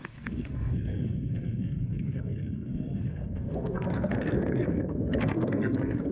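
Water sloshing and gurgling heard through an action camera pushed under the surface: from about half a second in, a dense, muffled rush with the treble cut away.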